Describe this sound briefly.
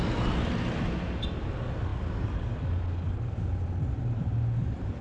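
Motorcycle engine running with a low rumble that rises and falls, under road and wind noise while riding through traffic.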